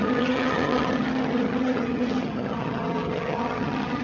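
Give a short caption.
IndyCar's 2.2-litre twin-turbo V6 at high revs on track.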